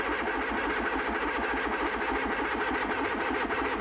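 Peugeot four-cylinder engine being cranked by a borrowed replacement starter motor, turning over with a steady, even rapid chugging rhythm but not firing.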